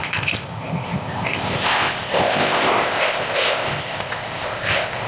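A cat crunching a small piece of fish cracker: a few sharp crunches at the start. Then several short, crisp crackling crunches of dry fish crackers.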